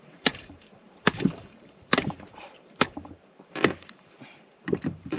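A freshly landed Spanish mackerel knocking and slapping on the floor of a small inflatable boat: about seven sharp knocks, roughly one a second.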